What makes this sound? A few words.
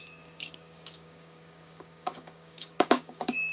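knife, spoon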